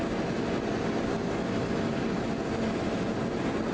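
Steady rush of air from a powder-coating spray booth's extraction fan, with the powder gun spraying a steel bracket.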